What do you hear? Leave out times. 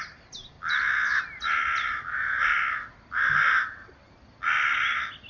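Two short, high, bleat-like calls from a roe deer.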